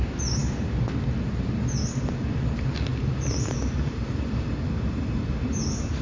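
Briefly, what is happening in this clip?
Steady low outdoor background rumble.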